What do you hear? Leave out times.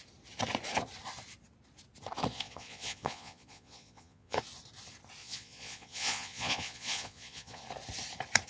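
Thin printed decorative paper sheets flipped through and shuffled by hand: faint, irregular crisp rustles and soft flicks, with a couple of brief pauses.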